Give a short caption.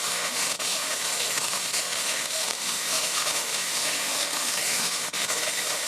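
Tesla coil arcing, its sparks making a loud, steady buzz whose pitch drifts and sags slowly.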